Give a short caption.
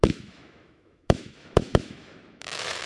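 Lesli Showbrick Mixed 19, a 19-shot 25 mm consumer firework cake, firing shot after shot.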